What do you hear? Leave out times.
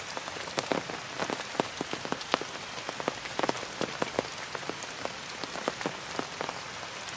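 Heavy rain falling steadily, with many separate drops striking close by as sharp taps.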